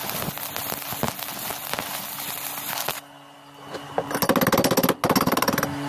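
Stick-welding arc crackling and sizzling as a flux-coated electrode lays a fillet weld on steel plate, for about three seconds. After a short lull, a burst of rapid, sharp clicking follows for about a second and a half.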